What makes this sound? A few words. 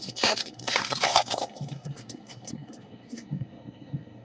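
trading cards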